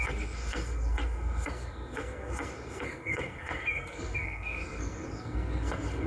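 Chef's knife chopping garlic cloves on a wooden cutting board: sharp knocks of the blade on the board, about two a second, that stop about four seconds in, with one more near the end.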